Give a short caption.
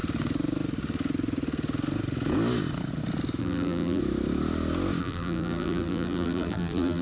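Husqvarna FE350 350cc single-cylinder four-stroke dirt bike engine, uncorked with an aftermarket power kit, running under load on a trail ride.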